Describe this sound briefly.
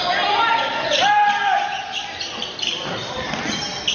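Basketball game in a gymnasium: indistinct voices of players and spectators echo through the large hall over a basketball bouncing on the hardwood court.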